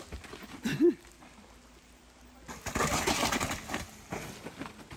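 A short, low, hooting cry about a second in, rising and falling in pitch. Then about a second of rough scraping noise from mountain bike tyres sliding on the wet dirt and leaves of a steep trail.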